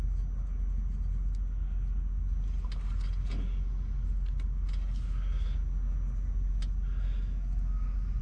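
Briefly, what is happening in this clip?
Small metal clicks and taps of the brake caliper's pad retaining pins and hardware being handled and fitted, scattered irregularly over a steady low rumble.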